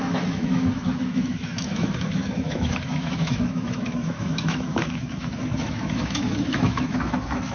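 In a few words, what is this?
motor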